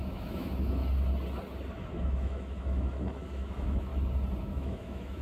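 Motorboat underway on a choppy sea: steady engine noise and rushing water, with a low rumble that swells and falls every second or so.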